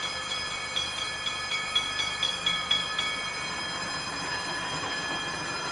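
Vintage tram's gong bell rung rapidly and repeatedly as it approaches a level crossing, stopping about three seconds in, over the running rumble of the tram on its rails, which grows as it draws near.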